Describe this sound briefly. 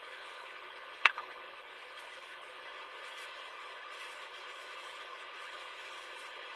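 A steady, even hiss throughout.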